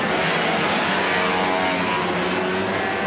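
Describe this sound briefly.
Several 1500cc banger-racing cars' small engines revving hard together, their pitches rising and falling as the drivers race and slide round the track, with tyres squealing as they spin.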